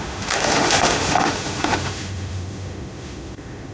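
A few light clicks and taps of handling, bunched in the first half, as sticky Tanglefoot is brushed onto a tape band on a potted tree's trunk.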